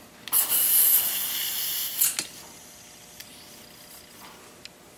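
Butane hissing from a refill can's nozzle into a Bic lighter through its newly fitted refill valve as the valve takes a fill. The hiss starts sharply about half a second in and lasts under two seconds, ending with a click as the nozzle comes off; a second click follows, then a few faint ticks.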